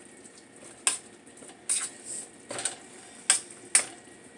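Utensil clinking against cookware as barbecue sauce is added to the meat and stirred: about five sharp clinks spread over a few seconds.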